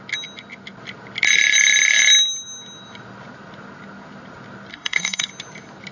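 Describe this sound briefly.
A mechanical clock-type timer's alarm bell rings in short bursts as its exposed gear train is turned by hand.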